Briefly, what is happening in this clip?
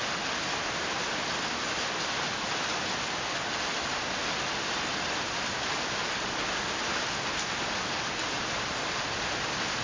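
Steady rain falling: a continuous even hiss with scattered faint drop ticks.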